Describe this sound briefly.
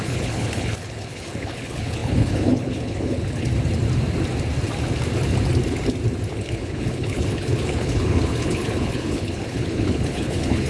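Steady heavy rain falling on a tile roof.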